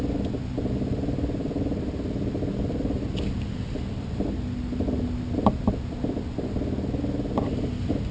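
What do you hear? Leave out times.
A low, steady mechanical hum made of several tones.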